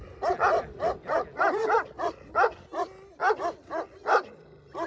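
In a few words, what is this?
dog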